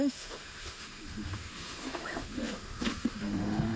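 Asian elephant being hand-fed, with faint breaths from its trunk and the sounds of it eating. A brief low human murmur comes near the end.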